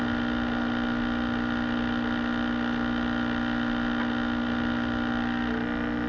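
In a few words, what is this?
hum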